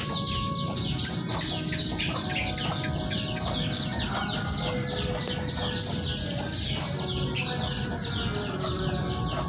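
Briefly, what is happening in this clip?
Chickens and chicks calling: a dense, unbroken stream of short, high, falling peeps with scattered lower clucks, over a steady low hum.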